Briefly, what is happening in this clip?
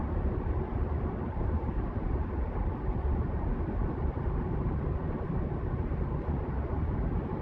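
A car driving at highway speed, heard from inside the cabin: a steady deep rumble of road and tyre noise with engine hum, unchanging throughout.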